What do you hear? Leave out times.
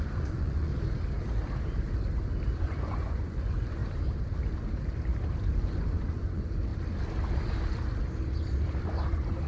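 Heavy rushing water, deep and churning with scattered splashes.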